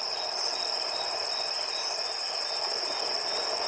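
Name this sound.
insects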